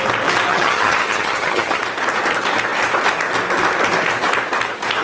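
A small crowd applauding: many hands clapping in a dense, steady run.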